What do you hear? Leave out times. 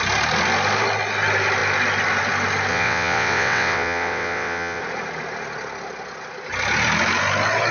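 Sonalika DI 745 tractor's diesel engine running under heavy load with the rear tyres churning loose sand.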